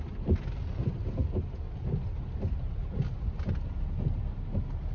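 Low rumbling noise heard from inside a vehicle cab, with many small irregular thuds through it.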